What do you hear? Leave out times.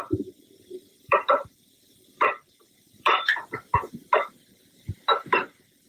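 Hand-turned etching press running its steel roller along the bed, giving irregular clicks and knocks from its gearing as the star wheel is cranked, with a low thud as it starts.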